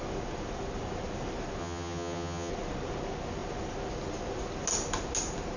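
Tarot cards being shuffled in the hands over a steady low room hum, with a few sharp card snaps about four and a half seconds in.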